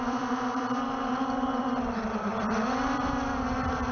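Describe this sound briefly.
The six rotors of a Walkera TALI H500 hexacopter buzzing in flight, a loud bee-like drone.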